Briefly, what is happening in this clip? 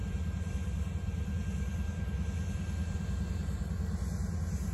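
Amtrak GE P42DC Genesis diesel locomotives pulling a passenger train away from a station, a loud, steady low engine rumble.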